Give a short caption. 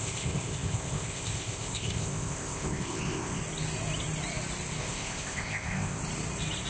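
Steady, high-pitched insect chorus, with scattered short bird chirps and whistles over it.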